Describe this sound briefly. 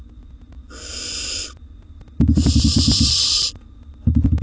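Barn owl nestlings giving hissing, snore-like begging calls.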